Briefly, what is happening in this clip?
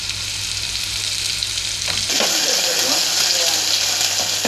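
Sliced red onion and pandan leaves sizzling in coconut oil in a small pan over a gas flame, softening.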